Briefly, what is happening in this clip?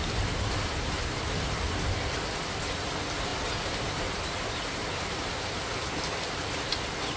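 Heavy rain falling steadily: an even hiss with a few faint drip ticks.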